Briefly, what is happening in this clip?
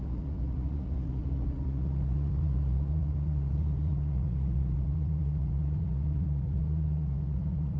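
Chrysler CM Valiant with its replacement engine, driving along, heard from inside the cabin: a steady engine drone under road noise.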